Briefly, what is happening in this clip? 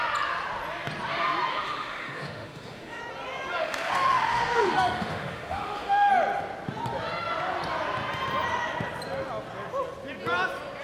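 Basketball game play on a hardwood gym floor: a ball dribbled, sneakers squeaking in short, quick bursts as players cut and stop, and players and spectators calling out.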